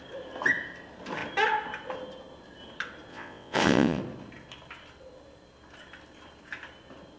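Light clinks and knocks of a cup and saucer being handled, then one louder thud with a brief rush of noise about three seconds in.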